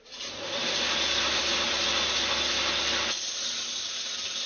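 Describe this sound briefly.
A few clicks and knocks.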